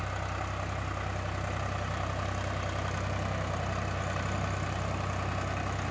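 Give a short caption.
Diesel tractor engine idling steadily with a low, rhythmic throb.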